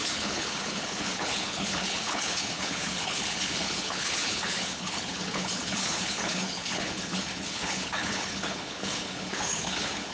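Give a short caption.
Pakistan Railways passenger coaches rolling past on the adjacent track: a steady rumble with a continuous clickety-clack of wheels over the rail joints.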